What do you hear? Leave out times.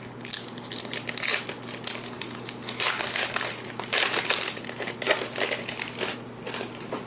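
Foil trading-card pack wrapper crinkling as it is opened and handled.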